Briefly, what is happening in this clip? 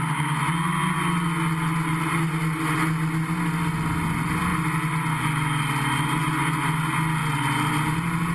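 Gaui 500X quadcopter's motors and propellers, recorded from on board, buzzing steadily in flight with a strong steady pitch that wavers slightly as the throttle changes.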